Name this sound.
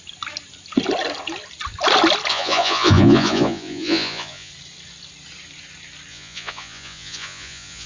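water splashing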